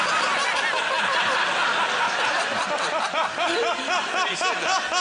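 Studio audience laughing, many voices at once and steadily loud, with single laughs standing out more clearly in the second half.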